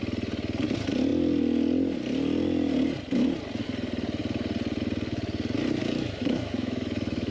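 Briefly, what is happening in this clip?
The single-cylinder four-stroke engine of a 2021 Sherco 300 SEF enduro motorcycle running under load on trail, its revs rising and falling with the throttle.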